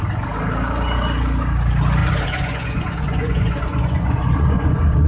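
Road traffic in a slow jam: engines of queued cars and motorcycles idling and creeping, with a low engine rumble close by that grows louder near the end.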